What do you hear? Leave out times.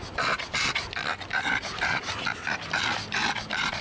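A Boston Terrier panting hard in a rapid, steady rhythm, open-mouthed: she is overheated and panting to cool down.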